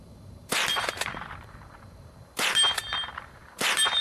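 Three .22 rifle shots from a Remington Model 12 pump-action, the first under a second in, the next two about two seconds and then one second apart. Each crack is followed by a short metallic ring and a few quick clicks.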